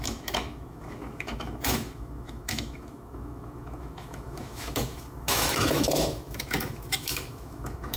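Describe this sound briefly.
Irregular small clicks, taps and scrapes of stiff bare copper ground wire being bent by hand and worked onto the green ground screw of a light switch.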